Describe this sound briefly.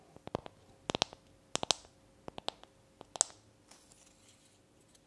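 Long fingernails tapping on small blocks of light wood close to the microphones.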